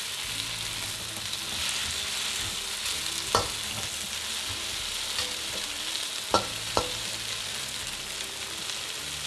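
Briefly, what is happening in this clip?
Wide rice noodles and chicken sizzling in a hot wok as they are stir-fried, with a metal spatula scraping and clinking against the pan now and then.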